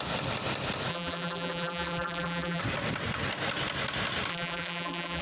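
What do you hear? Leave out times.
Diesel engines of construction machinery, a backhoe loader and an excavator, running steadily with a fast, even pulsing.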